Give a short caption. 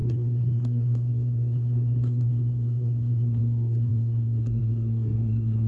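Cabin noise of a high-wing turboprop airliner at take-off power: a loud, steady propeller and engine drone.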